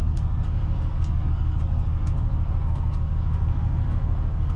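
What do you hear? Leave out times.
Bedford YMQ coach's diesel engine running steadily under way, heard inside the coach.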